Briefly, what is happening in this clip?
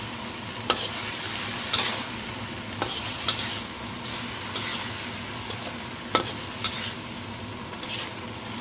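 A stir-fry of bean sprouts, tofu and pork sizzling steadily in a wok while it is tossed, with a metal turner clanking and scraping sharply against the wok several times.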